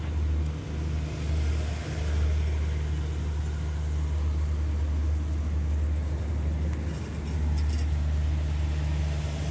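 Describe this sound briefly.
Steady low drone of a stopped passenger train's diesel engines running at idle.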